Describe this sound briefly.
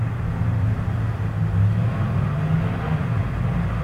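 Steady low rumble of a motor vehicle engine with street traffic, its pitch wavering slightly but with no sharp knocks.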